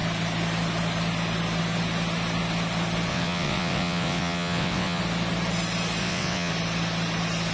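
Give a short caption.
Band sawmill running, a steady machine drone with a constant low hum under it.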